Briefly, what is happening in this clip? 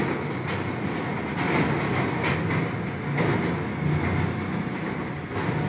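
Wheels of a mobile hydraulic scissor lift rolling across the floor as it is pushed by hand.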